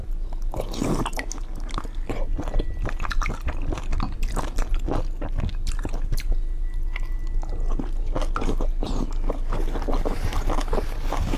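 Close-miked eating of a pan-fried dumpling: biting and chewing, many quick, irregular wet clicks and crunches.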